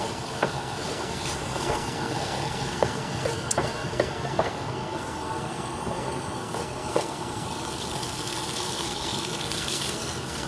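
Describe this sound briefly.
Pasta and guanciale sizzling steadily in a non-stick pan over raised heat, with a wooden spoon scraping and knocking against the pan now and then as it is stirred.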